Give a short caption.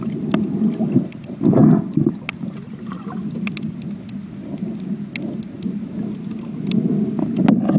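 Muffled underwater rumble picked up by an iPhone sealed in a waterproof case.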